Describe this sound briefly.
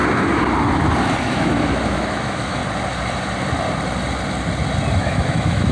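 Canal cruiser's engine running at low speed as the boat approaches, with wind buffeting the microphone.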